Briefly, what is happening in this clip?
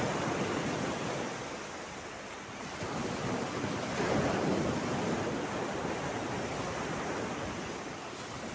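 Mediterranean sea waves breaking on a flat rock shelf and washing back, a steady rush of surf that swells and ebbs with three larger surges.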